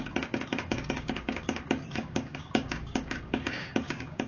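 Metal multimeter probe tips tapping and scraping against each other, making rapid, irregular clicks several times a second.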